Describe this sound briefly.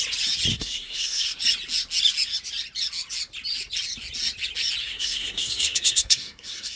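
A flock of budgerigars chattering and warbling without a break, a dense mix of quick chirps and squeaks.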